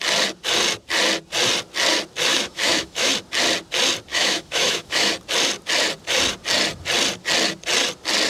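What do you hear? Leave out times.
Drifta Stockton pocket chainsaw, a length of chainsaw chain with cord grab handles, pulled back and forth through a dead branch about two inches thick.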